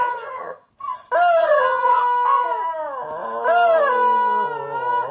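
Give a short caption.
Husky puppy howling along with a squeezed rubber chicken toy.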